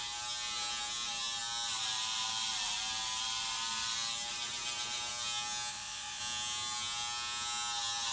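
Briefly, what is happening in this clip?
Braun XT5 electric trimmer buzzing steadily as it cuts chest hair with its body-trimming attachment, its pitch sagging briefly several times as the blade works through the hair.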